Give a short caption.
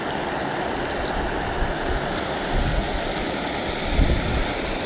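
Steady rush of flowing stream water.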